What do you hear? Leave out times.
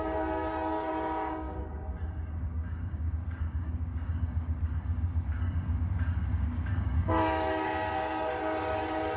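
Locomotive air horn sounding a chord in long blasts.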